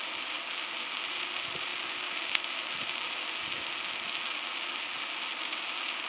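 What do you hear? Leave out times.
Steady hiss of bicycle tyres rolling on an asphalt road.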